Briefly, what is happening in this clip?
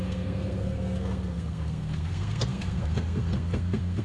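Lifted Jeep Grand Cherokee ZJ's engine running and revving under load as it climbs a steep off-road slope.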